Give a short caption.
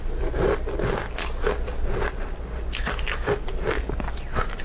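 Close-miked chewing and biting of a crunchy sweet.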